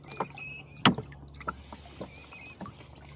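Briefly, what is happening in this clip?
Irregular sharp clicks and knocks from a rowboat and its oars, over a low steady hum, with small birds chirping now and then.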